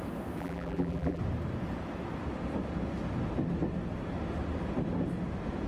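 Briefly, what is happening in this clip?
JR Kyushu YC1-series hybrid diesel-electric railcar running, heard from inside the front of the car: steady running noise of the drivetrain and the wheels on the rails, with a few knocks from the track.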